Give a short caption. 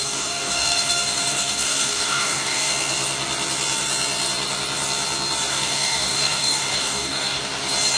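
Power saw running and cutting, a steady motor hum under the cutting noise.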